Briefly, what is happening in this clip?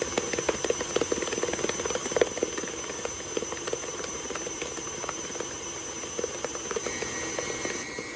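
KitchenAid Classic stand mixer running on high, whipping buttercream in a glass bowl.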